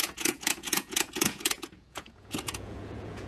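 A cargo tie-down strap ratchet being worked: a quick run of about a dozen sharp clicks, roughly four a second, that stops about two and a half seconds in. A steady low hum from the aircraft follows.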